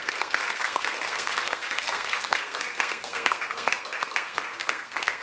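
A small audience applauding, many hands clapping at once, tapering off near the end.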